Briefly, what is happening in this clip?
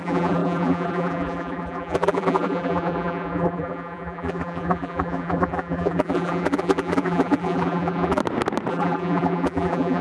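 Festive fireworks salute: a continuous barrage of bursting shells and crackle, with many sharp bangs standing out.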